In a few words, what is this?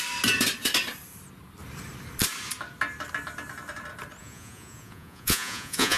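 airgun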